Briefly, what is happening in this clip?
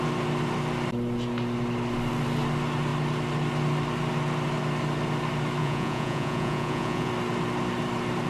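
Microwave oven running.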